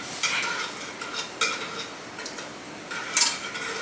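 Wire whisk stirring liquid pudding mixture in a stainless steel bowl, with a soft continuous scrape and a few light metallic clinks as the wires strike the bowl.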